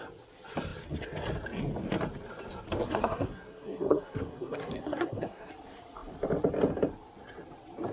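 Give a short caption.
Irregular knocks, clicks and creaks of a lightweight carbon-kevlar canoe carried overhead on a portage, its hull and gunwales shifting and bumping with each step along a rocky trail.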